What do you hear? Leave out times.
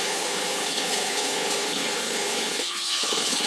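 Bare vacuum cleaner motor running at high speed, fed through a variac and step-up transformer at well over its rated voltage, straight to the brushes.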